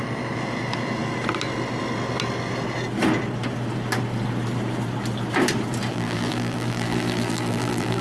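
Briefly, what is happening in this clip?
Evaporative swamp cooler running with a steady low hum, while its louvered sheet-metal side panel is worked loose and pulled off with several sharp knocks and clatters.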